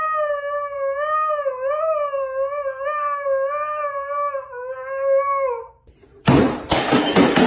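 A husky howls in one long, wavering howl that rises and falls in pitch for about six seconds, then stops. About six seconds in comes a loud, noisy clatter lasting about two seconds.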